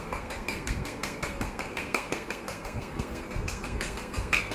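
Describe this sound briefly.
Rapid, steady patting of a gloved hand on a patient's back: chest percussion to loosen secretions from the lungs.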